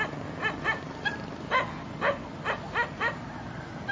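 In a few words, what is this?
dog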